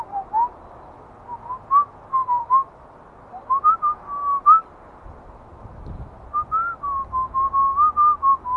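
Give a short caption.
A man whistling a tune in short wavering phrases.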